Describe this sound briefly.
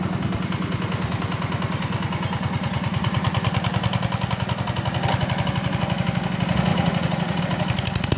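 Stripped-down custom motorcycle's engine running loudly with a rapid, pulsing beat.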